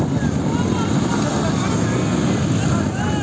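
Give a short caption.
Several motorcycle engines running together as the bikes ride along, a dense steady rumble, with men shouting over it.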